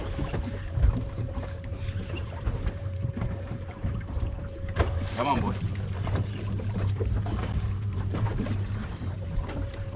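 Steady low hum of a boat's engine idling, with wind on the microphone.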